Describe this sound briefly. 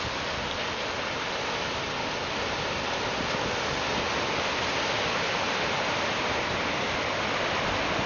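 Ocean surf.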